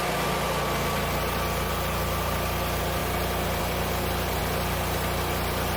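Generac 22 kW home standby generator running steadily under electrical load, an even engine drone with a faint steady whine over it.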